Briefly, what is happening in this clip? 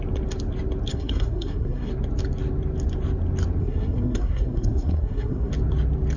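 A ball of dry smoked Mandingo clay being crunched and crumbled: a steady run of small crisp cracks.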